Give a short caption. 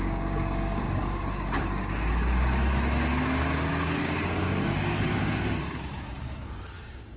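Iveco Acco side-loader garbage truck running at the kerb.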